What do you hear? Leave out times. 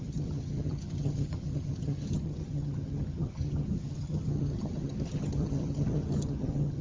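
Wind buffeting the camera microphone: a low, uneven rumble, with faint scattered clicks throughout.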